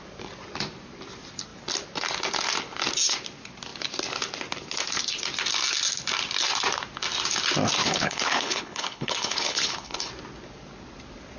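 Trading-card booster pack wrapper crinkling and tearing open by hand, an irregular run of crackles that stops near the end.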